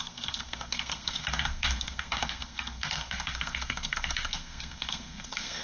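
Computer keyboard typing: a quick, irregular run of key clicks as an equation is entered, over a low steady hum.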